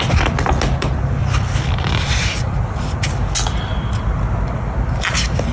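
A book's paper pages being turned by hand: a brief rustle of paper about two seconds in, among a few light clicks and taps of fingers on the pages.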